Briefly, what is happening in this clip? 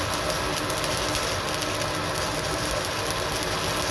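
Stick (SMAW) welding arc crackling steadily as a flux-coated electrode is weaved from side to side on a fill pass around steel pipe at 115 amps.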